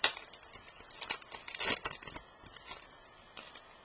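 Foil wrapper of a baseball card pack crinkling and tearing open, with the cards being handled. It makes a series of sharp crackles and rustles: one near the start, the loudest clusters about one and two seconds in, and lighter ones after.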